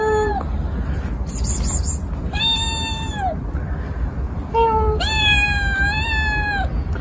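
Black-and-white longhaired kitten meowing four times, each a clear pitched call; the last is the longest, about a second and a half.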